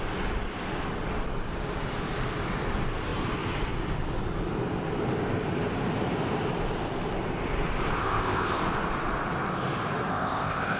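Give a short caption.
Boeing 737-300's CFM56 jet engines running at taxi power as the airliner taxis past, a steady jet rush over a low rumble. Late on the low rumble falls away, the overall level drops slightly, and the engines' higher whine stands out.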